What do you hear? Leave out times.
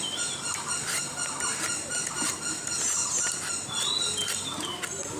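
Metal Y-peeler scraping strips of skin off a raw green mango: a quick, irregular run of short scrapes and clicks.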